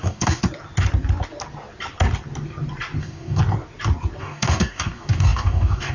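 Typing on a computer keyboard: irregular runs of keystrokes broken by short pauses, with a few harder strokes standing out.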